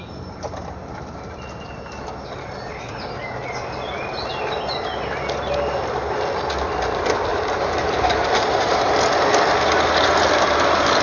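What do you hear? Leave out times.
Gauge 1 model goods train running on garden railway track.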